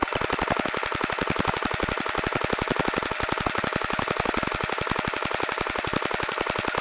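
Airsoft electric rifle firing one long full-auto burst: rapid, evenly spaced shots at roughly fifteen to twenty a second, with a faint steady whine from the gearbox underneath. The fire starts about a third of half a second in.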